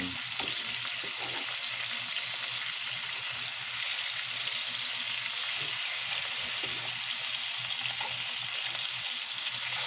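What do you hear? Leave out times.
Thin tuna steaks sizzling steadily in a nonstick frying pan, in a shallow sauce with calamansi juice just added. Tongs click against the pan now and then as the fish is turned and moved.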